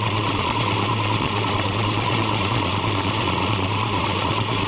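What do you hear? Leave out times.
Cat MT765C track tractor's engine running steadily under load while it drives the Kinze 1050 grain cart's unloading auger, with shelled corn pouring into a semi trailer.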